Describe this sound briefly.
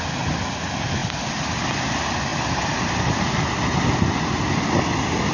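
Water spilling over a small concrete weir.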